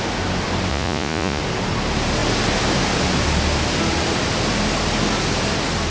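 Epupa Falls on the Kunene River: a waterfall's water rushing through a rocky gorge, a steady loud noise that grows brighter about two seconds in.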